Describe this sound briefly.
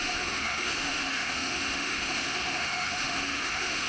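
Jet ski engine running at speed.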